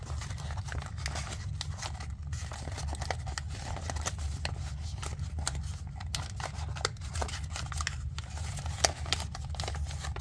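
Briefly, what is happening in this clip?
Paper crinkling and rustling as fingers fold and crease a many-layered origami model, with frequent small sharp crackles and a few louder snaps. A steady low hum runs underneath.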